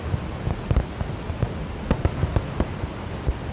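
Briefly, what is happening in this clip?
Fireworks display.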